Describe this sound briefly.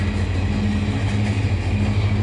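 Diesel multiple unit (DMU) train pulling away and rolling past, with its diesel engine giving a steady low hum over the noise of its wheels on the rails.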